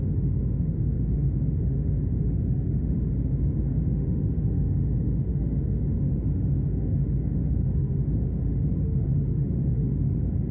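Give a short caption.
Jet airliner cabin noise during the climb after takeoff: the engines and rushing airflow make a steady low rumble, heard from a window seat inside the passenger cabin, with a faint steady high tone over it.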